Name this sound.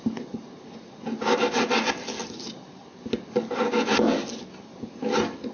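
knife slicing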